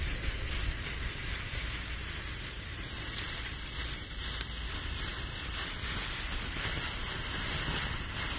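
A big Diwali snake tablet burning with a steady sizzle, with a single small tick about halfway through.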